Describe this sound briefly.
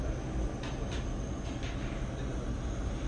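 Steady low rumble of a restaurant kitchen working around a wood-fired brick oven.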